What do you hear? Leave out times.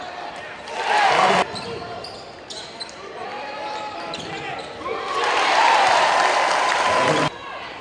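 Basketball game sound in an arena: crowd noise with sneakers squeaking on the hardwood court and the ball bouncing.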